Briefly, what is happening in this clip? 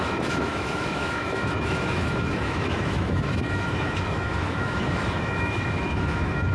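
Freight train rolling past on the rails, its wheels giving a steady high squeal over the clatter of the cars.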